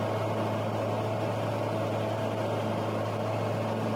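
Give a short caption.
A vehicle's engine running steadily at a low, even pace while it moves a car that will not run.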